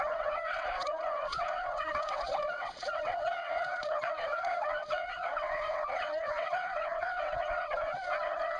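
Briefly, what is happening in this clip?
A pack of beagles baying together, several overlapping voices in a continuous chorus with no pauses: the hounds in full cry on a rabbit's scent.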